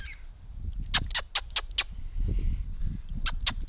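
Magpie chattering: two quick rattling runs of harsh clicks, about five a second, the first about a second in and the second near the end.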